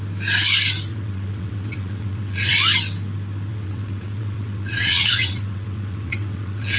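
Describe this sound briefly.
Steel kitchen knife blade drawn across an oiled India oilstone.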